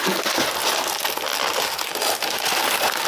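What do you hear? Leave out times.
Brown packing paper and a plastic plant sleeve crinkling and rustling as a plant is unwrapped from its shipping box.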